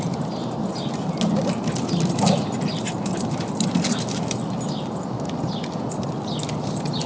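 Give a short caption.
Two Shiba Inus' paws and claws pattering and clicking on the pier deck as they run and play, over a steady rushing background noise.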